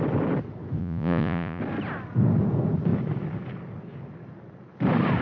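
Battle explosions: four blasts in a row, each dying away, with the last two the loudest.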